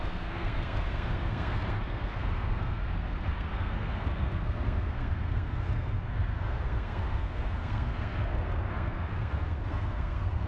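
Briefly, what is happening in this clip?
Boeing 787-8 Dreamliner's GEnx turbofan engines running at low thrust as the airliner taxis slowly onto the runway: a loud, steady rumble with a faint steady hum.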